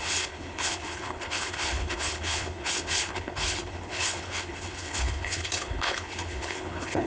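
Cardboard baseball cards slid one by one off the top of a hand-held stack, card rubbing on card in a series of short swishes, with two sharper snaps near the end.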